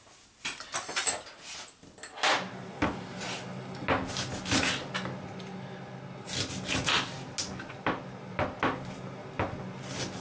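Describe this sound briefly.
Kitchen knife cutting a lemon on a cutting board: irregular knocks and taps of the blade and the lemon against the board.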